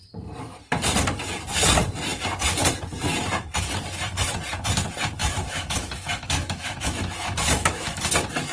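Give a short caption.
Hand plane cutting shavings along the edge of a wooden piece in quick, repeated strokes.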